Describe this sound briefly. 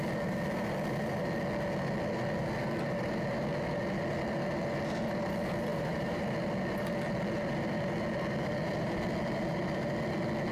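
Steady roar of a commercial wok stove's gas burner and blower running at full flame under a wok of broth.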